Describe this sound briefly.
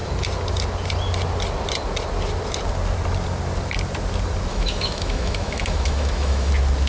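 Scattered small clicks and scrapes of a screwdriver working the tiny terminal screws on an old Zinsco two-pole circuit breaker, with the plastic breaker and its wires being handled, over a low steady rumble.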